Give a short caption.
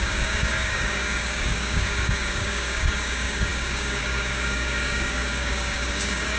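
12-volt electric winch running steadily, lowering the hinged tower, heard as a faint continuous hum.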